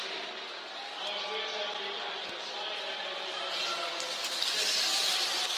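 Ice hockey arena crowd: a dense mass of voices that swells louder about three and a half seconds in.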